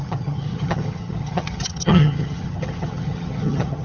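Car engine idling with a steady low rumble, with scattered clicks and knocks of someone climbing out of the car. A short falling voice sound about two seconds in is the loudest moment.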